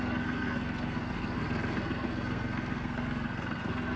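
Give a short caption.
Branson 2400H compact tractor's diesel engine running steadily.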